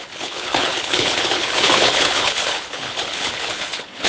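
Christmas wrapping paper and sticky tape crinkling and tearing as someone wrapped up in it struggles to break free. There is a sharp snap about a second in, and a louder burst of tearing near the end.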